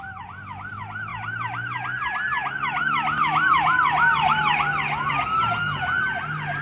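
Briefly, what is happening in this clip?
Emergency vehicle sirens: a fast yelp and a slower rising-and-falling wail sounding together, growing louder over engine noise.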